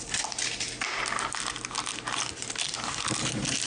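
Plastic shrink-wrap crinkling and crackling as it is torn and peeled off a small plastic toy capsule, in a dense run of quick, irregular crackles.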